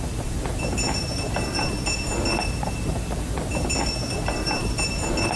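Small harness bells jingling in irregular shakes, as on a horse-drawn sleigh, with scattered soft knocks.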